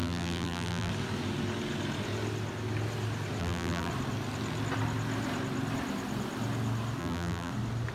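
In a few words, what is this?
vehicle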